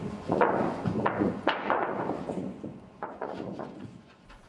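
Large thin aluminium sheet being bent and buckled by hand, giving a string of sharp crackling pops and bangs as the metal folds. The sounds grow fainter and fade out near the end.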